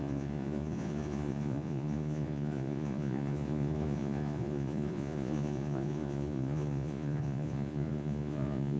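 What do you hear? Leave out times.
ED9E electric multiple unit running along the line, heard from inside the carriage: a steady rumble of wheels on rail.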